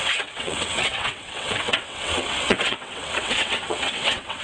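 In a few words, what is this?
steam locomotive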